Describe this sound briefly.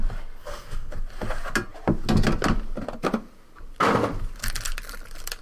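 A plastic wrapper crinkling and tearing as a trading card box is handled and opened, with several sharp knocks of the box against the table.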